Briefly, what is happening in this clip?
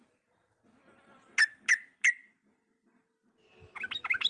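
Caged yellow-vented bulbul giving its 'riwik' call.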